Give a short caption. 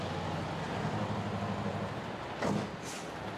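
Scania diesel truck tractor unit pulling away and accelerating through the gears, the engine note rising and dropping back with each shift several times.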